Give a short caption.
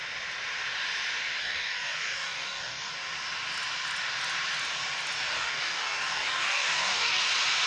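A Gulfstream C-37B (G550) business jet's twin Rolls-Royce BR710 turbofans running at taxi power.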